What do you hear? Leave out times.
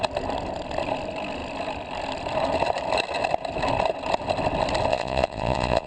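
Mountain bike riding a dirt singletrack, heard from a camera mounted on the bike: knobby tyres rolling over dirt and loose rock, the bike rattling, and wind rumble on the microphone.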